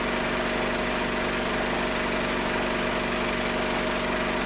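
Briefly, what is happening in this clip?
A small motor running steadily, a constant hum with a few fixed tones over an even hiss, never changing.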